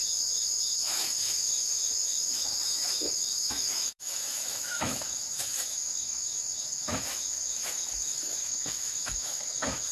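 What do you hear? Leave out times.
Insects chirring steadily in a high, even drone, with scattered faint taps and knocks.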